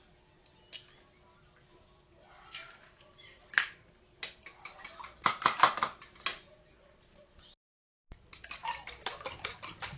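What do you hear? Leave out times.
A fork beating eggs in a bowl.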